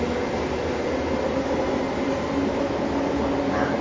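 Cabin noise of an SMRT C651 metro train in motion: a steady low rumble of the running gear with a whining tone that sinks slightly in pitch.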